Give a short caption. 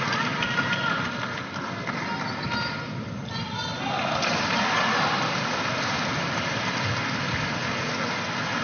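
Table tennis rally.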